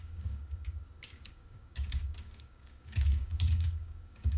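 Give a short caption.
Computer keyboard being typed on in irregular bursts: sharp key clicks with dull low thumps from the keystrokes, under a faint steady high tone.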